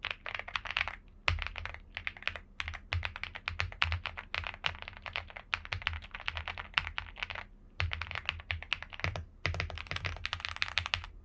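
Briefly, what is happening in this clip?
Typing on a Chilkey ND75 mechanical keyboard with an aluminium case, EF Dopamine Blue switches and a silica gel mount: fast, continuous keystroke clacks in bursts.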